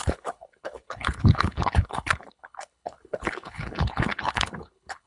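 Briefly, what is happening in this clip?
Black Labrador chewing hand-fed shrimp, quail eggs and broccoli close to the microphone.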